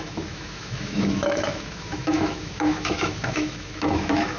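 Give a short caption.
Jalebis frying in hot oil with a steady sizzle, while a metal slotted spoon knocks and scrapes against the pan several times as they are lifted out.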